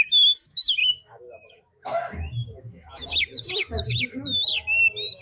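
Oriental magpie-robin (kacer) singing loud, rapid, varied whistled and chattering phrases. It breaks off briefly about one and a half seconds in, then resumes.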